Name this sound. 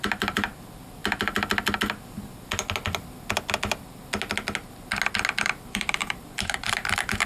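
mechanical keyboard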